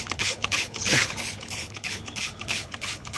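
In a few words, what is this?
spray bottle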